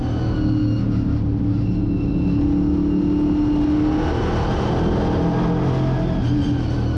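Late model race car's V8 engine heard from inside the car at racing speed, running hard. The engine note shifts about halfway through, as with a throttle change, then settles back near the end.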